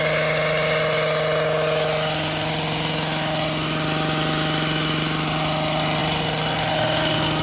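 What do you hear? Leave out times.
Gas-powered two-stroke hedge trimmer running at speed while cutting dry ornamental grass.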